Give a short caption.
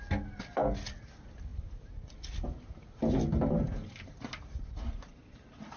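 Long wooden roof poles being handled against cinder-block walls and each other: scattered knocks and scrapes.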